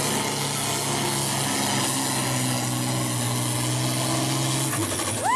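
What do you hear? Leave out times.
Diesel pulling tractor's engine running hard under full load as it drags a weight-transfer sled, with a steady high whine above the engine note.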